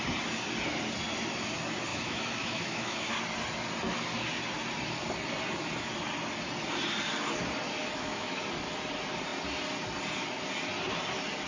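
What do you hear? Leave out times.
Dyson DC77 Animal upright vacuum running steadily through its hose and wand, with the tangle-free turbine tool working over carpeted stair treads.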